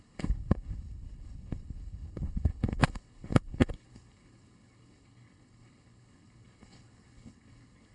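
Handling noise from a handheld camera: a low rumble with a few sharp knocks for about three and a half seconds, stopping suddenly, then a quiet background.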